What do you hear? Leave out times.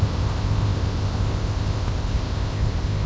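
Wind buffeting the microphone: a steady, uneven low rumble with a light hiss over the top.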